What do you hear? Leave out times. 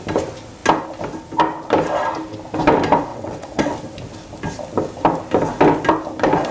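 Sliced onions and shallots sautéing in oil in a pan, sizzling. A spatula scrapes and knocks against the pan again and again as they are stirred.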